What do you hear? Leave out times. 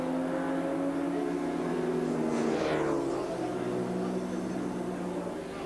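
Racing motorcycle engines running at high revs on the track.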